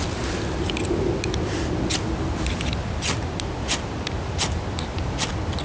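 Knife scraping against a ferro rod in a run of short, sharp strikes, about six of them less than a second apart in the second half, throwing sparks onto a pile of tinder to light a fire.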